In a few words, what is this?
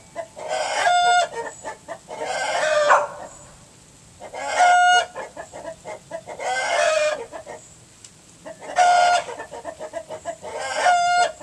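chicken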